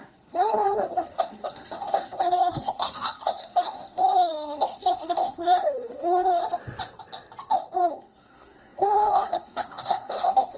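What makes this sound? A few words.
baby laughter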